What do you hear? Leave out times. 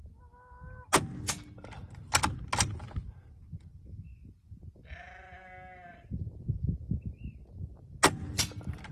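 Gamo Arrow PCP air rifle being shot and worked.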